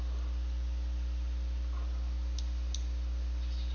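A few faint computer mouse clicks, the last three close together near the end, over a steady low electrical hum.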